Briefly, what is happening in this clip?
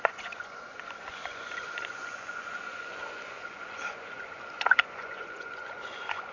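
Sea water sloshing and splashing around a camera held at the surface by a swimmer: many short, irregular splashes over a steady high whine.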